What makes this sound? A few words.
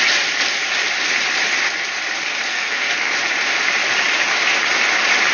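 audience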